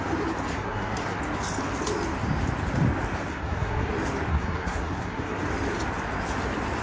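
Domestic pigeons cooing, several low calls overlapping.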